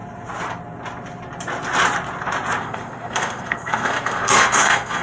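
Large sheets of paper on a flip-chart pad being lifted and flipped over the top, rustling and crinkling in several bursts, the loudest a sharp crackle near the end as a sheet goes over.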